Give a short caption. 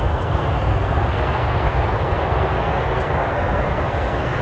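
Airbus A320 airliner rolling out on the runway after landing: a steady jet-engine roar over a deep rumble, slowly easing.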